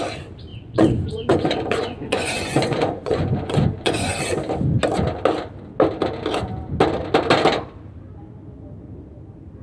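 Metal spatula scraping and stirring dry, granular roasted mustard oil cake around a frying pan in quick repeated strokes. The strokes stop about eight seconds in.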